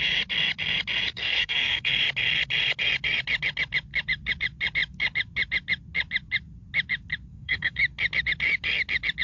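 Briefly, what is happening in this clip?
Kingfisher chicks in their burrow nest begging for food: a loud, continuous, rapid chatter of repeated high calls.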